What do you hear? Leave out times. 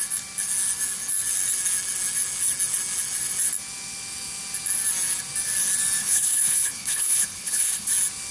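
Handheld rotary motor tool with a cutoff disc, running at its lowest speed and grinding into an HO locomotive's truck side frame: a steady whine with rasping cuts that break off briefly again and again as the disc is lifted from the part.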